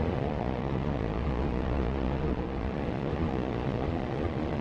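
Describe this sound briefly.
Loaded open freight wagons rolling past: a steady rumble and clatter of steel wheels on rail.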